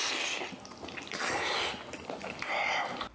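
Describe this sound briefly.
Loud slurping and chewing of a mouthful of braised beef trotter taken off chopsticks, in several noisy slurps.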